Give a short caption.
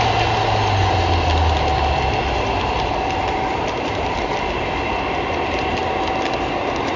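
Garden-railway model freight cars rolling past on the track, wheels clicking over the rail joints with a faint steady whine.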